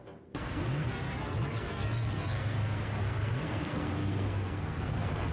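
A quiet start gives way, about half a second in, to outdoor ambience: a steady low rumble like distant traffic, with a bird chirping several times in quick succession around one to two and a half seconds in.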